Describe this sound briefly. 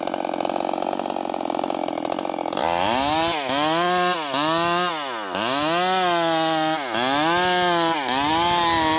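VTS MS 381 two-stroke chainsaw at full throttle, ripping an acacia log lengthwise along the grain.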